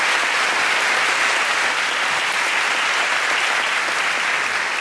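Audience applauding, a dense, steady clapping that eases slightly in the last second.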